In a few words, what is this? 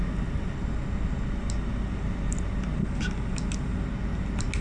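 buttons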